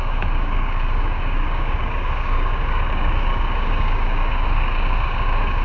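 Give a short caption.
Motorcycle riding along a road: steady engine and road noise throughout.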